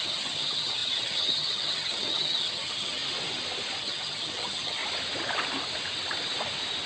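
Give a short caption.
Shallow river flowing steadily over rocks and fallen logs, an even rushing of water.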